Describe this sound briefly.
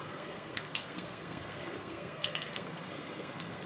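Close-up eating sounds of a boy eating rice by hand: scattered short clicks and smacks from chewing and from his fingers working the rice on the plate, over a faint steady hiss.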